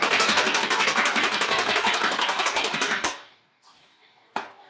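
Hand-operated plunger food chopper being pumped rapidly, its blades clattering as they chop onion, loud and fast; it stops about three and a half seconds in, and a single sharp knock follows about a second later.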